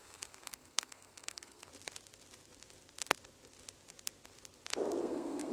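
Vinyl LP surface noise in the silent groove between tracks: faint hiss with scattered clicks and pops from the stylus. About five seconds in, a hissing whoosh starts and swells as the next track begins.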